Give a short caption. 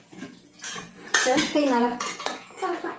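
Metal spoons clinking and scraping against stainless-steel rice bowls and plates, a run of sharp, irregular clinks.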